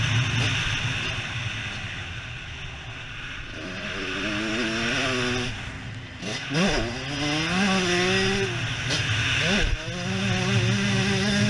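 Husqvarna CR125 single-cylinder two-stroke motocross engine under hard riding, revving up as the throttle is opened, with two sharp dips in pitch as it backs off and winds up again. It is heard from a helmet-mounted camera, with wind rush over it.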